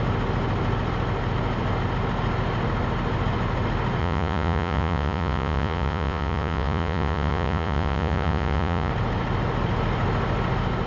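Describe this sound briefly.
Heavy diesel semi-truck engine idling steadily.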